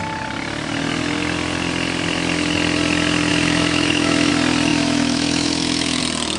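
An engine running at a steady pitch, getting louder about a second in and dropping away near the end.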